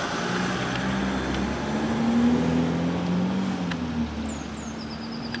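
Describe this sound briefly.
Two-tone emergency sirens of a Dutch ambulance and trauma-team car, with traffic and engine noise.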